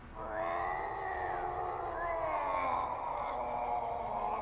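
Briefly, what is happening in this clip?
A short sharp hit.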